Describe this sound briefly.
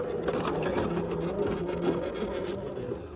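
Electric motors and geared drivetrains of RC rock crawlers whining as they crawl up rock, the pitch wavering with throttle.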